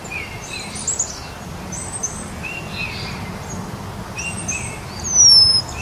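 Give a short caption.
Several small songbirds chirping and calling over a steady outdoor hiss.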